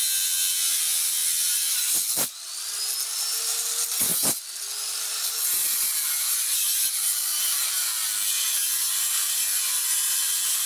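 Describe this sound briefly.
Angle grinder with a cutting disc grinding through the metal of an old hard drive: a steady, harsh, high-pitched screech.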